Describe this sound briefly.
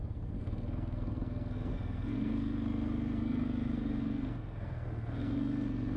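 ATV engine running while riding across rough ground, its note stepping up and down as the throttle is opened and eased off.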